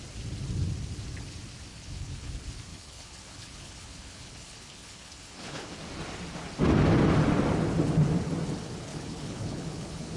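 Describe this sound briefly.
Steady rain with thunder rumbling low several times.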